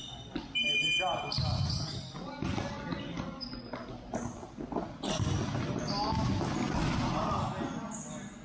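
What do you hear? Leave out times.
Futsal being played in a large echoing hall: the ball thuds off feet and the court, sneakers squeak on the sport-tile floor, and players shout without clear words.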